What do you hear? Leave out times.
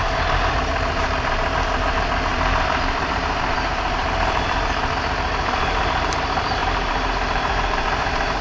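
John Deere 7505 tractor's diesel engine running steadily.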